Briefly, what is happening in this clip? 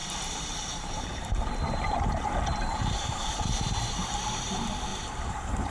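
Scuba breathing heard underwater through the camera housing.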